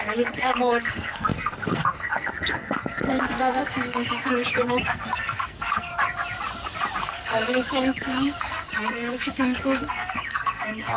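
A flock of young white chickens clucking and peeping, many calls overlapping continuously. A few sharp knocks come about two and three seconds in.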